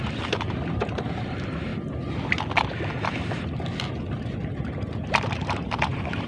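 Steady wind and sea-water noise, with scattered short clicks and small splashes as a landing net on a pole is worked in the water.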